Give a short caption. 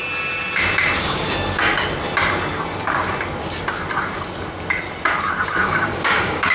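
A spoon stirring spice into yogurt in a bowl: irregular clinks and knocks of the spoon against the bowl.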